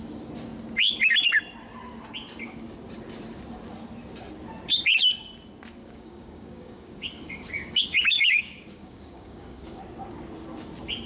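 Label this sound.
bulbul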